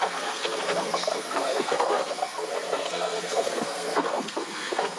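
Choppy water slapping and splashing against the hull of a small boat, with wind on the microphone.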